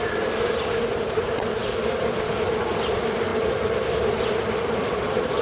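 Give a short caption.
Bees buzzing steadily around cherry blossom, a low even hum.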